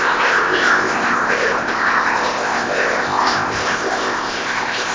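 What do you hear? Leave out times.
Steady, dense crowd noise from a large group of seated schoolchildren in a hall.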